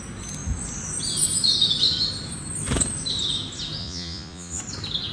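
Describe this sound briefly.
Small birds chirping in many short, high calls throughout, over a faint low background hum. A few sharp clicks from handling the plastic battery holder and parts.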